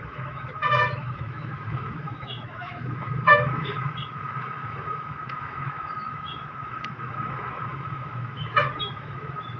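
Three short honks, the loudest about three and a half seconds in, over a steady low hum and a steady high-pitched whine.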